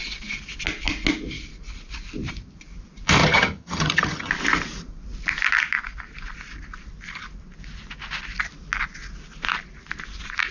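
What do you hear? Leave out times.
Small hard-plastic toy weapon accessories clicking, knocking and scraping as they are handled in a cardboard box.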